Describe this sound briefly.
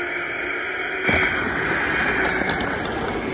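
Model Long Island Rail Road train rolling past on model railway track.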